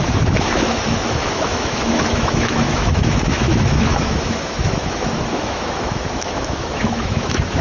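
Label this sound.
waves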